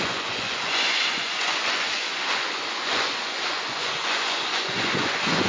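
Steady rushing hiss of skis sliding over groomed snow, mixed with wind on the microphone.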